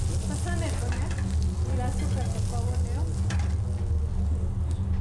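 Grapes sizzling and frying as they are tipped into a small hot saucepan on a gas burner, over a steady low kitchen hum.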